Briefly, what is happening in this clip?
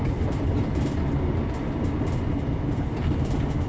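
Interior of a Class 321 electric multiple unit on the move, with a steady running rumble.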